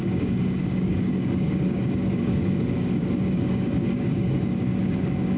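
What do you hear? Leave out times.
Steady cabin noise inside a Boeing 737-800 in flight: the wing-mounted CFM56-7B turbofan's even drone and the rush of air past the fuselage, with a steady low hum and a faint high whine that don't change.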